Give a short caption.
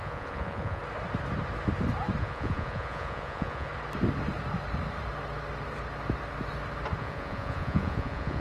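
Scania V8 diesel truck engine running steadily with a held, multi-toned hum, driving the hydraulics of its truck-mounted knuckle-boom crane as the boom unfolds and extends.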